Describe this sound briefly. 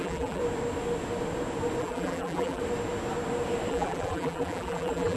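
Steady MRT station noise on a platform: an even rumble and hum of the rail system with one held mid-pitched tone, not rising or falling.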